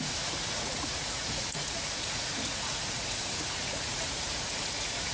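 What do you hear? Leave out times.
Eastern grey squirrel cracking sunflower seed shells with its teeth.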